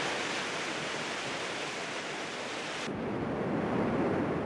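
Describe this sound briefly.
Sea waves rushing and wind as a sailing ship cuts through choppy water.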